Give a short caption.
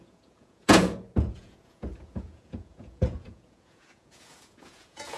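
Food-handling noises on a stainless-steel kitchen counter.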